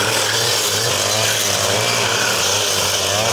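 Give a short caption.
Backpack brush cutter's small engine running continuously under load, its pitch wavering up and down as the cutting head works through dry weeds and brambles.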